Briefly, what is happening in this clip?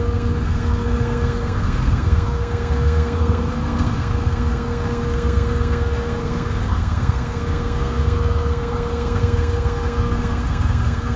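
Steady low mechanical rumble with a constant droning hum, like an engine or machine running.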